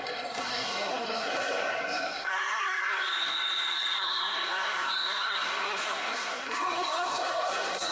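Sports hall scoreboard horn sounding one steady, unwavering tone for about three and a half seconds, starting suddenly about two seconds in: the final horn ending a basketball game. Court noise and players' voices run around it in the echoing hall.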